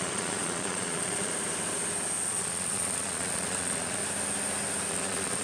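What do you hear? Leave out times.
Cummins KTA19-G4 turbocharged straight-six diesel engine of a 500 kW standby generator set running steadily at governed speed. A steady high-pitched whine sits above the engine note.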